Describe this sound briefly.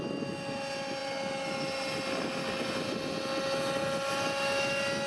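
Nitro-engined Align T-Rex 600 radio-controlled helicopter in flight: a high, steady engine whine with the rotor, growing louder as it comes close on a low pass.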